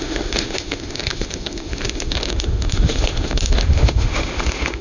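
Crinkling and crackling of plastic fishing-bait packaging being handled as a different colour of crappie bait is picked out, with many sharp crackles that stop shortly before the end.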